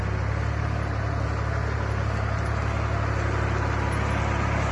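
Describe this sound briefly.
SAME Minitauro 50 tractor's diesel engine running steadily under load as it pulls a plough through the ground.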